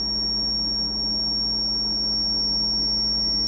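High-voltage arc from a stainless steel inductor lead into a water bath, driven by a pulsed transformer circuit: a steady high-pitched whine over a low hum and a faint hiss.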